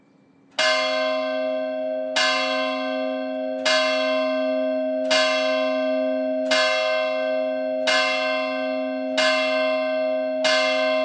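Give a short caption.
Church bell tolling for Sunday mass.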